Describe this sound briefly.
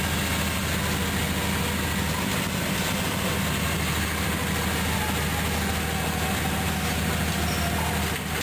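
Diesel engines of a Komatsu PC200 excavator and a SANY rotary drilling rig running steadily under work.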